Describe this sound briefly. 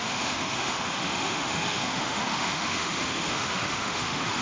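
English Electric Lightning jet engines running at idle: steady jet noise with a high whine.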